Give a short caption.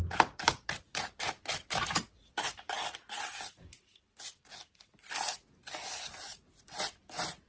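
A palette knife scraping white paint across magazine paper in rapid, repeated short strokes, with a few brief pauses.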